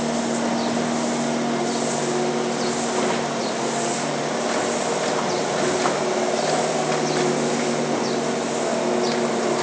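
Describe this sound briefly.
Bobcat skid steer's diesel engine running steadily under work, its pitch shifting a little as the machine moves.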